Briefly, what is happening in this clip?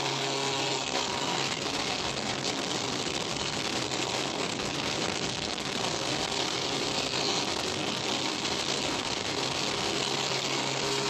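Fishing boat's engine running at speed under a hiss of wind and rushing water.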